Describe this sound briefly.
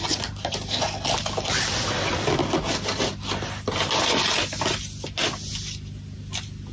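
Paper rustling and crinkling as craft pieces are handled and sorted.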